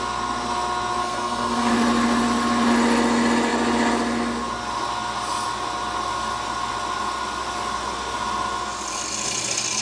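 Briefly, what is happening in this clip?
Wood lathe spinning an epoxy resin blank loaded with iron shavings while a carbide turning tool cuts it, throwing off ribbons of resin shavings. A motor hum runs underneath.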